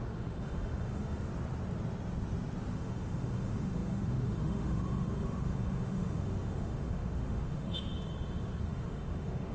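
Steady low rumble of city traffic, with a short high chirp about seven and a half seconds in.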